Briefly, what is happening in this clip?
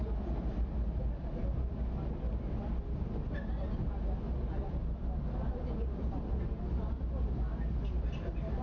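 Passenger train carriage running along the tracks, heard from inside.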